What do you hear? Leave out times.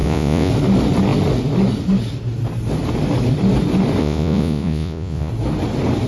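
Electric commuter train running out past the platform close by, a heavy rumble with a clickety-clack of wheels over rail joints in pairs.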